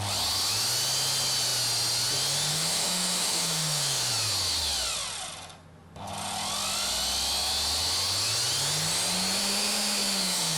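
Electric motor run on a dimmer speed control, its whine climbing in pitch as it speeds up and then falling as it slows, twice over. It briefly dies away about five and a half seconds in before speeding up again.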